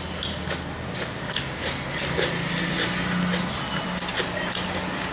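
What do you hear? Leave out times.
Close-up eating sounds: fingers mixing rice and fish curry on a steel plate, and chewing with many short, sharp wet clicks.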